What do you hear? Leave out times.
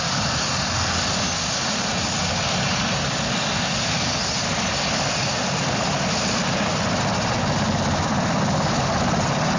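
UH-60 Black Hawk's twin turboshaft engines running with the rotors turning on the ground: a steady high-pitched turbine whine over the rush of the rotors.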